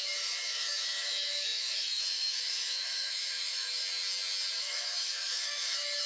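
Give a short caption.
Small electric angle grinder running steadily, its disc grinding the steel side of an old propane tank with a continuous, high-pitched hiss.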